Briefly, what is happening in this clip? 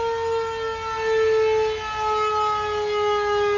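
Air raid siren sounding the daily start-of-curfew signal.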